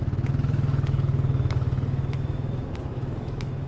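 A motorbike engine running as it rides past, loudest in the first half and fading after about three seconds.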